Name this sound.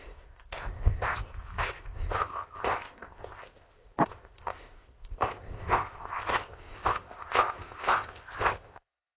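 footsteps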